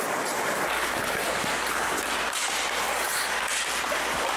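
Hockey skate blades scraping and carving on rink ice, with several sharp clicks of sticks hitting pucks.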